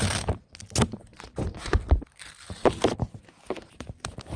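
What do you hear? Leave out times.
Paper being handled right at the microphone.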